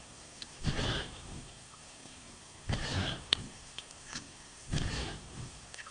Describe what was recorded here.
contact microphones placed on the pontoon bridge